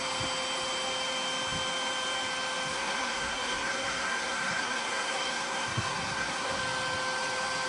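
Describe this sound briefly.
Shop vac running steadily and noisily, its hose nozzle sucking dirt out of a floor vent duct.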